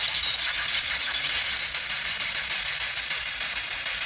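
Ghost box radio scanning through stations: a loud, steady hiss of static with a rapid flicker as the tuning sweeps.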